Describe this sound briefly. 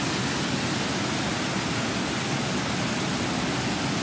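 Manavgat River waterfall: water pouring over a wide, low rock ledge, a loud, steady rushing noise that does not change.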